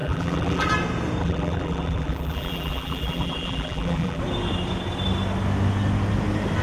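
Street traffic running steadily, with car horns tooting several times.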